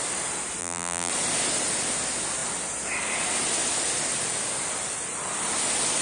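Steady rushing hiss of background noise that swells and eases about every two seconds. No distinct hand or foot impacts stand out.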